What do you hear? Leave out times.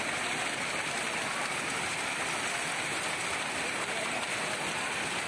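Hailstorm: small white hailstones and heavy rain falling steadily on wet pavement and parked motorbikes, a dense, even hiss with no let-up.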